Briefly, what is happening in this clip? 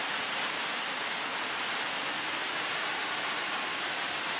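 Waterfall pouring over rock ledges: a steady rushing of water that does not change.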